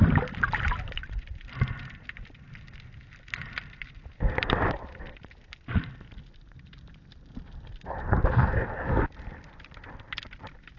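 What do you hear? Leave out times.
Underwater sound picked up by a diver's camera: water gurgling and rushing past the housing in irregular surges, with scattered knocks and clicks.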